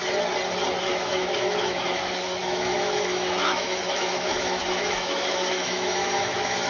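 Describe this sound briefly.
Electric blender motor running steadily as it purées cooked vegetables and potato in a jar.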